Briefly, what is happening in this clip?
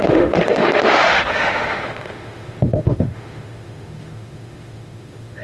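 Aerial fireworks.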